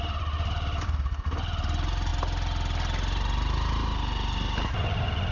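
Motorcycle engine running steadily as the bike rides along.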